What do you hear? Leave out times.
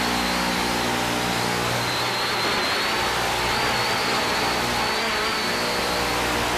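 Quadcopter's electric motors and propellers whining through the analog video downlink's audio, the pitch wavering up and down with throttle, under loud steady radio hiss and a low hum.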